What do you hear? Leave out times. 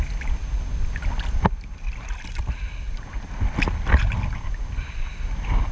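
Small waves slapping and splashing right at the microphone in irregular sharp splashes, over a steady low wind rumble on the microphone.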